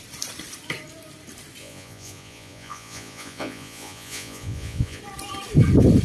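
Baby macaques giving faint short squeaks while they scuffle and feed, with a few light clicks. About four and a half seconds in, loud low rumbling thumps take over and are the loudest sound near the end.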